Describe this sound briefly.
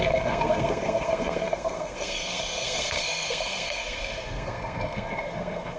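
Underwater sound picked up through a GoPro housing: a scuba diver's regulator breathing.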